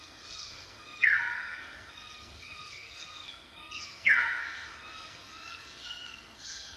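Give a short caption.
Several birds singing and chirping.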